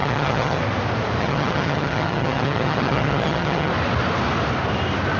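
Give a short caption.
Heavy city highway traffic running steadily, with engines and tyres blending into a continuous noise.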